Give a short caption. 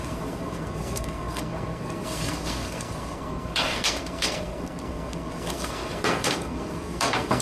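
Metal sheet pans knocking and clattering as trays of baked sponge are handled, a dozen or so sharp knocks at irregular times, some in quick pairs and clusters later on. Under them runs a steady hum of kitchen machinery.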